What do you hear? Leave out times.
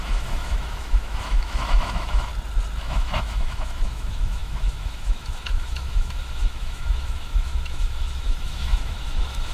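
Wind buffeting the microphone of a camera worn by an angler wading in shallow surf, over the wash of the sea. A few brief knocks come through.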